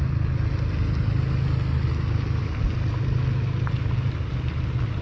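Steady outdoor noise: the even hiss of a pond fountain's spray over a low steady rumble, with one faint click about three and a half seconds in.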